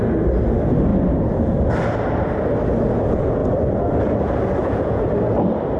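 Ice hockey game noise in a rink: a loud, steady rumble with a sharp knock about one and a half seconds in.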